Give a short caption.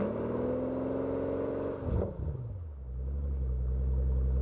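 Mercedes-Benz S65 AMG's twin-turbo 6.0-litre V12 revved about a dozen times through its quad exhaust tips. Each rev rises sharply and falls back to a low idle.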